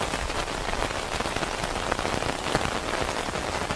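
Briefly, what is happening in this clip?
Steady rain falling, an even hiss without a break.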